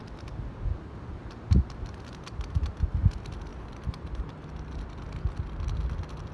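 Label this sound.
rain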